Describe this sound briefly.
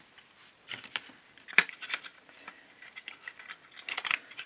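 Hands handling a blush compact and its small cardboard box.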